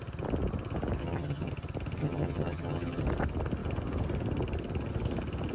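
Motorcycle riding along a road: steady engine and road noise, with wind rushing over the microphone.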